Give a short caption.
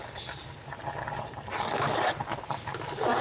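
Vegetable stew bubbling at a rolling boil in an aluminium pot. A metal ladle clinks and scrapes against the pot now and then as it is stirred.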